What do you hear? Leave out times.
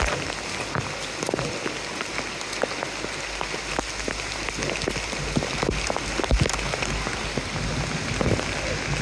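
Heavy rain pouring onto a wet, puddled street: a steady hiss crowded with sharp drips and splashes.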